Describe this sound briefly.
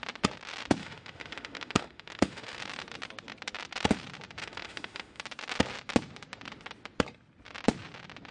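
A 36-shot colour crackling firework cake firing in quick succession.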